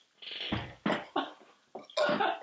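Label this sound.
man coughing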